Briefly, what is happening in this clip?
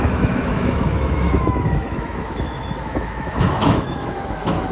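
Caterpillar 992C wheel loader working, its diesel engine running under load with a deep steady rumble and faint metal squeals that slowly rise and fall.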